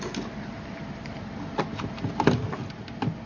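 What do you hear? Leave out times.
Scattered clicks and knocks of a small screwdriver and fingers working on a toy train's plastic chassis, over a steady hum.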